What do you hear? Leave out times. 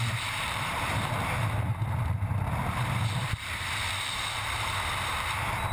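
Loud rushing wind on a helmet camera's microphone during a skydive exit and freefall.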